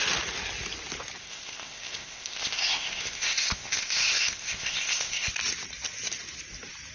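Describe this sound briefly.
Close, crackly handling noise: a rock and fingers rubbing and scraping near the microphone, with scattered sharp clicks.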